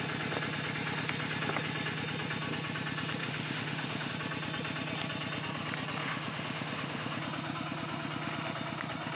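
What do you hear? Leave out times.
Steady low hum of a running motor under a hiss, with a few faint clicks, slowly fading a little.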